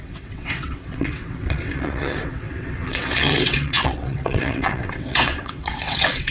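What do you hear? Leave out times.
Close-miked chewing and biting of crispy, sauced fried chicken wings: faint, irregular crunches and mouth clicks, with a few louder crunches now and then.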